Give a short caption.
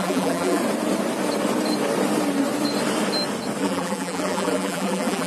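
Truck on the move heard from inside the cab.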